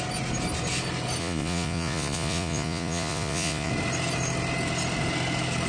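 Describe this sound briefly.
A 40 hp John Deere tractor's three-cylinder diesel engine runs steadily under load as it pulls a potato planter, with fine rapid clicking from the planter's chain-driven mechanism.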